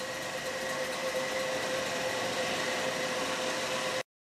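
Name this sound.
power hammer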